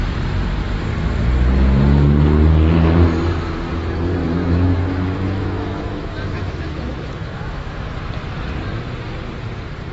豐東黃昏市場, Fengyuan Dist., Taichung City - dusk market
Walking in the dusk market, Traffic sound, Binaural recordings, Sony PCM D100+ Soundman OKM II